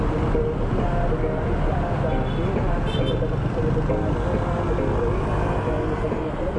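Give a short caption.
Motorcycle riding through congested traffic: engines and road noise from the surrounding vehicles, with a couple of brief horn toots.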